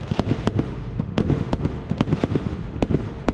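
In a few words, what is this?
fireworks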